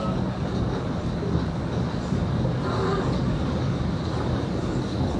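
Passenger train running across a steel bridge, heard from inside the car: a steady, loud rumble of wheels on the rails.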